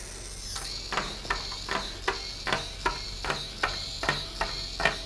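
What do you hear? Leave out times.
Hexbug Spider robot walking.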